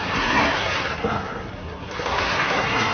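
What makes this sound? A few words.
waves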